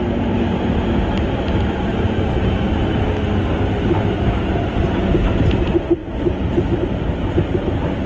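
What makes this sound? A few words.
metro train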